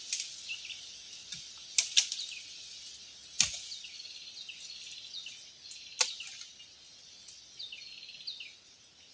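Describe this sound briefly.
Small bird chirping.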